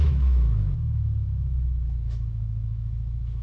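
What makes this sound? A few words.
car engine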